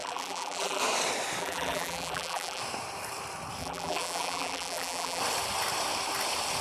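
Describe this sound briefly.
Killer whales surfacing and exhaling: sudden whooshing blows, about four of them.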